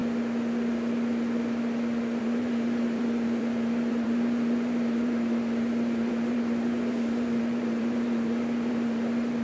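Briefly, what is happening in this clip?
Electric sewing machine running steadily as a seam is stitched, an even hum with no change in speed.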